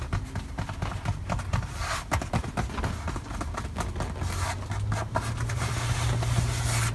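Light, irregular clicking and scratching, like small taps and rubs at close range. About four and a half seconds in, a low engine hum of a passing vehicle comes in and slowly grows louder.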